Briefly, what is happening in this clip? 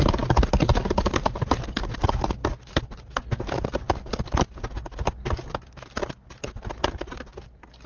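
Typing on a computer keyboard: rapid, irregular key clicks.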